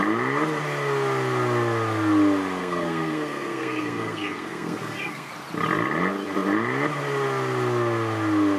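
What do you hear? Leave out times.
2017 Honda Civic Si's 1.5-litre turbocharged four-cylinder engine revved through its centre-exit exhaust, heard from behind the car. There are several quick throttle blips, each rev climbing sharply and falling back slowly toward idle.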